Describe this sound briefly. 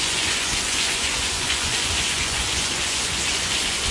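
Steady rain falling, an even, unbroken hiss.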